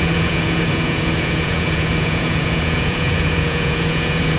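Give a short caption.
Engine and propeller of a 1961 Piper PA-22-108 Colt, a 108-horsepower Lycoming O-235 four-cylinder, running steadily in cruising flight, heard from inside the cabin as an even drone mixed with airflow noise.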